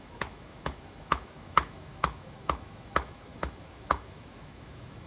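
A run of about ten light, sharp knocks from a hand tool, evenly spaced at about two a second, stopping a little after four seconds in.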